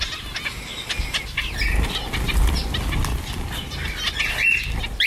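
Zebra finches fluttering around and landing on a hand, their wings whirring in quick flurries, with short chirping calls; two louder calls stand out near the end.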